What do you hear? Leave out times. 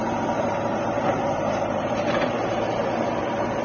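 Diesel engines of a JCB 3DX backhoe loader and a John Deere 5310 tractor running steadily together while the backhoe loads soil into the tractor's trailer, with a few faint brief clicks.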